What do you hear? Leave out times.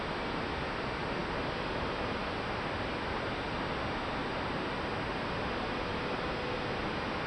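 Steady, even static hiss, loud and unchanging, with faint steady tones underneath: the noise recorded along with the FPV video feed from a small RC plane in flight.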